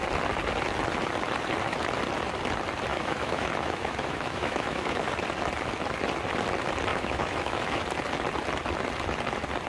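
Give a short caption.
Steady rain falling: an even, dense hiss of many small drop ticks that holds at one level throughout.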